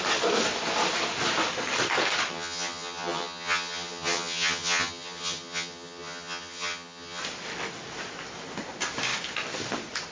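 Sheets of paper rustling and shuffling as they are handled and passed across a table, with scattered light knocks; busier in the first half, thinning out later.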